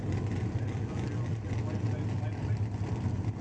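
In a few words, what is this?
race car engine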